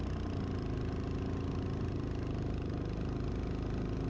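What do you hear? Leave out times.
Mud Skipper 7.5-horsepower Hemi surface drive mud motor running steadily under load, pushing a small jon boat along.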